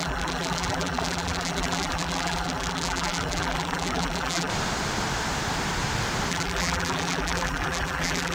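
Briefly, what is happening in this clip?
Large waterfall in heavy flood, the falling water making a steady, even rushing noise with no change in level.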